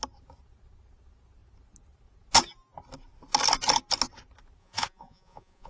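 A single sharp air rifle shot about two and a half seconds in, from a BSA Super10 .22 pre-charged pneumatic rifle at 15 ft/lb, taken at a wood pigeon. About a second later comes a quick run of clicks and knocks.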